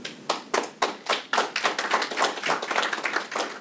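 Small audience applauding: many overlapping hand claps starting about half a second in and thinning out near the end.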